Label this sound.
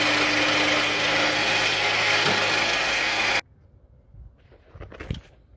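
tractor engine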